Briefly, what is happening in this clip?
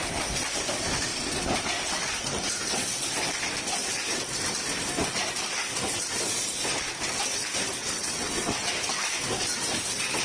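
Fully automatic coir brush mat loom running.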